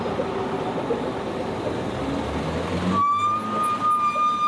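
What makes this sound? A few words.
road traffic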